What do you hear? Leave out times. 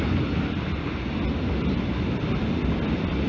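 Passenger train running at speed, heard from inside the carriage: a steady rumble of wheels on the rails with wind noise.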